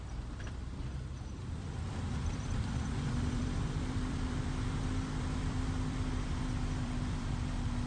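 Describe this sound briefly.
Snowcat engine running under way, heard from inside the cab, over a continuous low rumble; the engine note rises and falls slowly as it drives.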